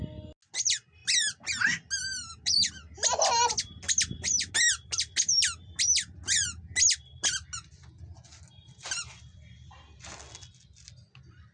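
A toddler's squeaky shoes squeaking with each step, about two short, high squeaks a second for some seven seconds, then stopping.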